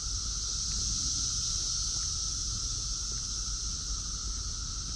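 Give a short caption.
Brood X periodical cicadas chorusing: a steady, unbroken high-pitched drone, with a lower steady hum beneath it.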